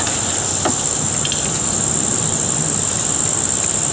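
Two faint clicks, one at the start and one about a second in, from alligator clips and multimeter test leads being handled. Behind them runs a steady high-pitched hum.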